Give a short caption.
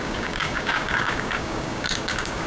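Small hard plastic toy pieces clicking and clattering irregularly as they are handled and set down, in scattered bursts of clinks and taps.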